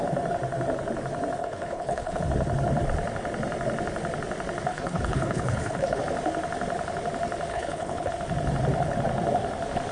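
An engine droning steadily, heard underwater: a constant hum with a fast, even pulsing over a low rumble.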